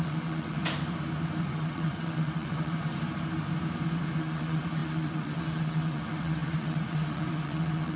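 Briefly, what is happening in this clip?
Fish steaks shallow-frying in oil in a nonstick pan, a steady sizzle with an occasional spit, over a constant low mechanical hum.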